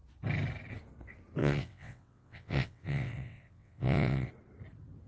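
A dog growling in about six short bursts, roughly one a second: an angry warning growl at the cat close by.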